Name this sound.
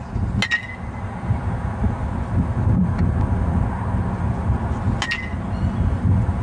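baseball bat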